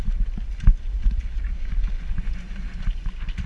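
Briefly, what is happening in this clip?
Mountain bike riding over a rough dirt and concrete-slab path: a steady low rumble from the ride, broken by frequent knocks and rattles as the bike goes over bumps.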